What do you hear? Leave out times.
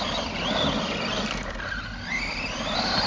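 Redcat Camo TT Pro RC trophy truck's brushless motor whining as it is throttled on and off, the pitch rising and falling again and again. The truck runs on a 3S LiPo, and a rushing noise sits underneath the whine.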